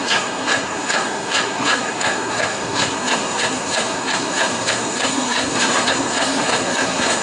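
Steam locomotive exhaust beats: an even chuffing of about three beats a second that quickens slightly toward the end.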